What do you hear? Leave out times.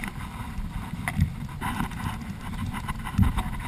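Wind and water noise around a fishing kayak while a fish is played on a rod and reel.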